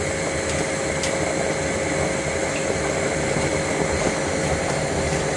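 Spiced tomato water with rice coming to the boil in a pan over a gas flame turned up high: steady bubbling, with a couple of faint ticks near the end.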